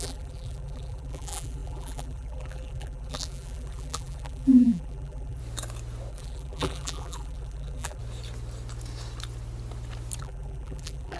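Close chewing of a fried dumpling: soft wet mouth clicks and smacks over a steady low hum, with a short hummed "mm" about four seconds in. Near the end come a few breathy puffs through the open mouth, the eater reacting to the burn of the 3x spicy noodles.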